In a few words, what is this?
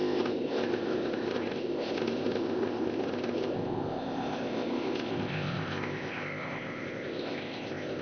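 quad bike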